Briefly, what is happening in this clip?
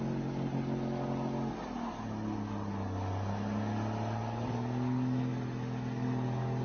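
Heavy diesel engine of a log-laden truck labouring through flood water.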